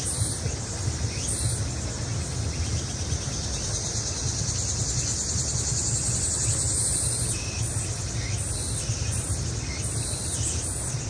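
Insects chirping outdoors: short, very high-pitched buzzy pulses repeating about once a second, with a longer drawn-out buzz in the middle, over a steady low rumble.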